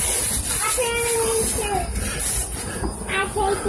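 A young child's faint voice in short high-pitched phrases, about a second in and again around three seconds in.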